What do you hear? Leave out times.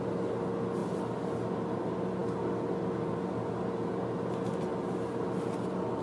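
Steady background hum with a held tone throughout.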